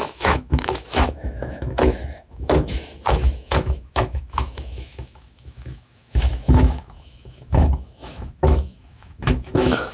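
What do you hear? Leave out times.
Gold glitter slime squished and pressed by fingers, making clicks and pops.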